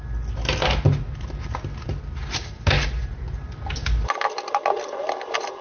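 Handling noise: a few sharp rustles of a paper sheet being slid off a cutting mat. About four seconds in, the background drops away and a run of small clicks follows as a multimeter and bench power supply are handled.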